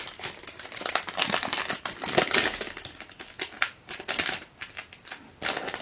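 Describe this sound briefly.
Trading-card booster pack wrapper crinkling as it is handled and torn open, in irregular bursts.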